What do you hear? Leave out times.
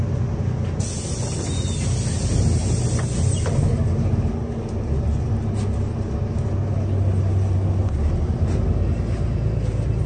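NEFAZ 5299 city bus with a Cummins ISBe six-cylinder diesel pulling in to a stop, with a brief high brake squeal.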